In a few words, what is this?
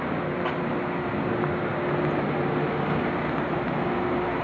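forklift engine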